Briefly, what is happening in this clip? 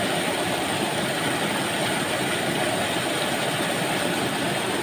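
Steady rush of water flowing through a small ditch.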